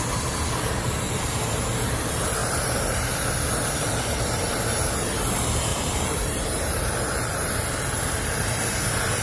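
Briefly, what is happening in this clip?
Brazing torch flame hissing steadily while it heats a copper joint on a thermostatic expansion valve.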